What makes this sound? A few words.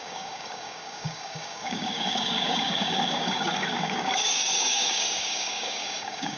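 scuba breathing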